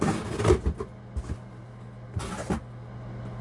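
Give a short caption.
Cardboard shipping box being handled and opened: irregular knocks, taps and clicks against the cardboard, with a few longer scraping, rustling passes, over a steady low hum.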